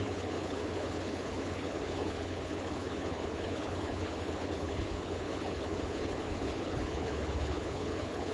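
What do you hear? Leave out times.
Steady hiss of room noise with a low hum, typical of ceiling fans running.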